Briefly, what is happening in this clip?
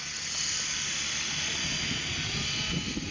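Align T-Rex 700 nitro radio-controlled helicopter in flight: its glow engine whining steadily along with the whoosh of the rotor blades.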